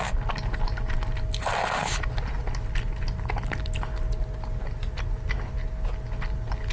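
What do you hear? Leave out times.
A person eating.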